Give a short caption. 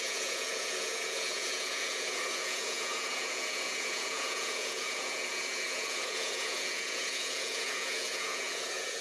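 Hot-air blower running steadily: a loud rushing of air with a faint, even motor hum, the way a phone's cracked screen glass is heated to soften its adhesive before removal.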